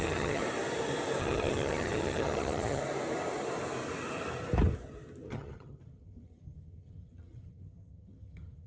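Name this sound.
hair dryer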